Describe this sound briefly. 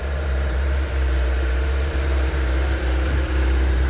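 Honda Civic EG's 1.3-litre carbureted four-cylinder engine idling steadily as the car creeps forward at walking pace. It grows a little louder as the car draws closer.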